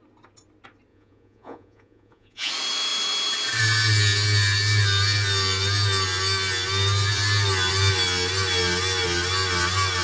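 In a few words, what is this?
angle grinder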